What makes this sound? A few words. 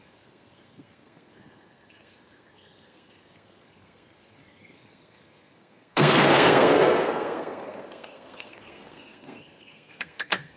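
rifle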